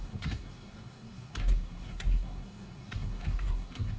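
Typing on a computer keyboard: irregular runs of keystrokes, each a short click with a low thump, in several quick bursts with short pauses between them.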